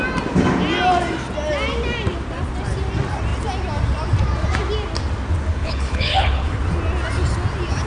gotha, kjz big palais, am spielplatz - am spielplatz
kinderstimmen, geräusche vom bolzplatz, verkehr in der ferne. und irgendwas mysteriöses klopft da, keiner wusste, wo das herkommt...
Gotha, Germany